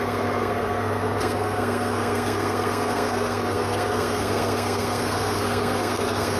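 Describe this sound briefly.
Coated soya chaap deep-frying in hot oil, a steady sizzle, over the steady hum of an induction cooktop, with a few faint ticks.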